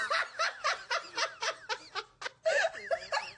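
A person laughing in quick, high-pitched bursts, about five a second, with a brief break a little past halfway.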